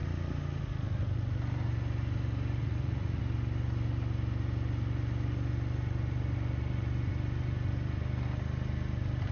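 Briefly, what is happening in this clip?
Quad (ATV) engine running while riding, a loud low steady note that steps up and down in pitch several times, with occasional knocks and rattles.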